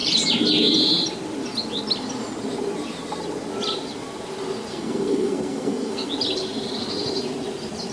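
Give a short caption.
Wild bees buzzing around flowers in a steady, wavering drone.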